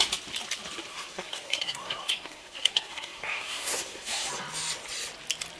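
Chopsticks clicking against bowls, with slurping and chewing as two people eat braised beef tripe from their bowls. A few short hums are heard during it.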